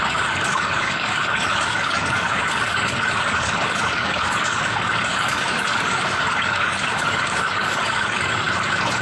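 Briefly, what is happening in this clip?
Shallow stream flowing over rocks, a steady trickle with many tiny splashes.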